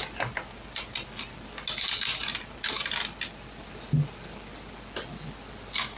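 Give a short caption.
Irregular small clicks and short scrapes of a screwdriver working the screws that hold the cooling fan of an Acer Aspire 5520G laptop.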